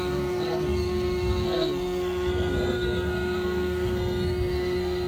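Hot air rework gun blowing heat up under a phone circuit board to desolder a charging socket: a steady electric hum with a fainter, wavering high whine above it.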